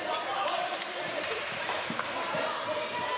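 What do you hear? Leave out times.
Spectators' voices talking and calling out at an ice hockey game.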